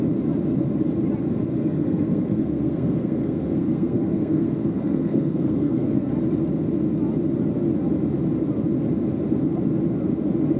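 Steady cabin roar inside a Boeing 737-600 in flight shortly after takeoff: the CFM56 turbofan engines and the airflow over the fuselage, heard from a window seat over the wing.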